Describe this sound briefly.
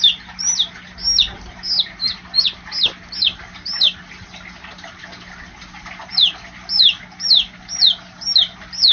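A young chick peeping.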